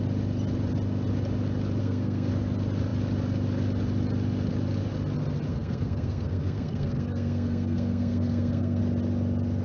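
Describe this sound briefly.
Air-cooled flat-four engine of a 1973 VW 1302 Super Beetle, fitted with dual Weber carburetors, running at highway cruise, heard from inside the cabin with road noise.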